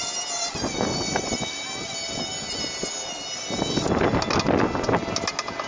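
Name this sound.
circular saw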